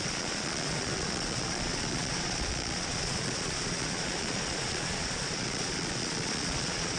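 A waterfall pouring over a mountain bike and straight onto the camera: a loud, steady rush of falling and splashing water, with a brief low thump about two and a half seconds in.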